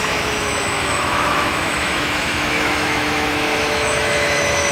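Radio-controlled Polaris float plane flying past at a distance: its motor and propeller make a faint steady whine over a hiss, shifting slightly in pitch. A single sharp click about four and a half seconds in.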